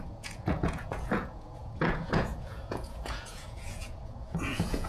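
Scattered light knocks and clicks, about eight of them, from hands handling the small generator's plastic fuel cap and tank, over a faint steady low rumble.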